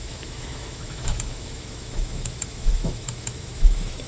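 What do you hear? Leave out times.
Computer mouse clicking: about a dozen faint, sharp clicks at uneven intervals.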